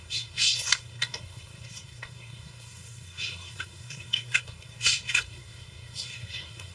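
Irregular clusters of short clicks and scratchy taps from computer input devices, in three bunches, over a low steady hum.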